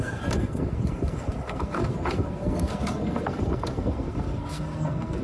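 Scattered light clicks and taps of a car's plastic front bumper cover and headlight trim being handled and pressed into place, over a steady low rumble of outdoor wind on the microphone.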